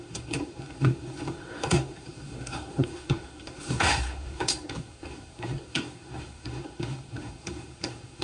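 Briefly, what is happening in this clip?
Small precision screwdriver turning screws back into a cassette deck's mechanism: faint, irregular light clicks and ticks of the bit and screws on the metal frame, with a few sharper clicks.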